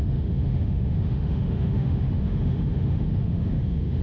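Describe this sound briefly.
1984 Honda VF500F Interceptor's 498cc V4 engine running at steady freeway speed, about 85 mph, its drone mixed with wind rush on the microphone. The sound holds steady, with no revving or gear changes.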